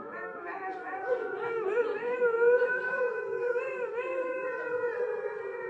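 A woman's voice howling like a wolf into a microphone: long wordless held notes that slide and waver in pitch, fading away near the end.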